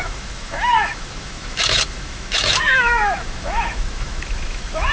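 Black-backed jackal giving a series of yelping alarm calls at a leopard, about one a second. Each call is a short cry that falls in pitch, some opening with a sharp crack.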